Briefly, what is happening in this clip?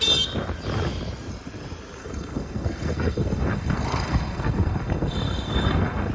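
Wind buffeting the microphone over a motorcycle's engine while riding along a road.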